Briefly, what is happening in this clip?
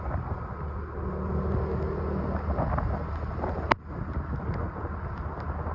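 Motorcycle engine running steadily under way, with wind buffeting the microphone.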